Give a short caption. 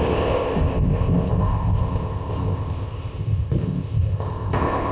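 Racquetball play in an enclosed court: sharp smacks of the ball off racquets and walls, echoing.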